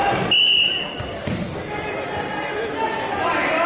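A referee's whistle blown once, a short, steady, high blast about half a second in, starting the wrestling from the referee's position, over crowd voices and shouts in a gym.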